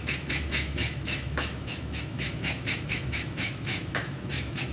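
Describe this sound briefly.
Plastic fish-scaler brush scraped rapidly back and forth over a whole fish, stripping off its scales.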